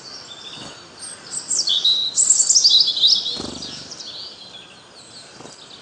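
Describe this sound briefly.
Songbirds singing and calling in woodland.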